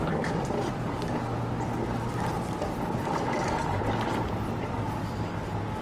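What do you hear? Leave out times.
Steady outdoor street background of vehicle traffic.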